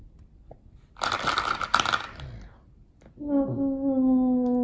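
A brief burst of noise about one and a half seconds in, then a young girl's voice holding one long, steady drawn-out note for over two seconds, dropping in pitch at the very end.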